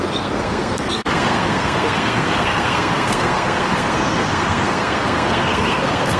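Outdoor rural ambience: a steady hiss with scattered faint bird chirps and a few small clicks. The sound cuts out briefly about a second in.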